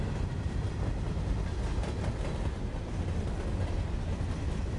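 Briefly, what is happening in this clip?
Empty steel gondola cars of a CSX freight train rolling past close by: a loud, steady rumble of steel wheels on the rails that runs on without a break.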